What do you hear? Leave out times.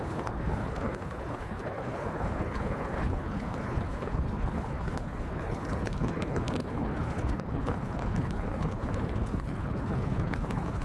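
Steady rush of strong wind on the microphone mixed with the roar of heavy storm surf, with small crackles scattered throughout.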